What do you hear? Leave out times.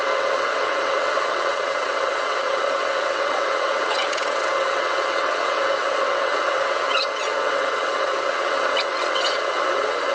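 Carrier package air-conditioning unit running: a steady whirring of its fan and machinery with a constant hum of several tones.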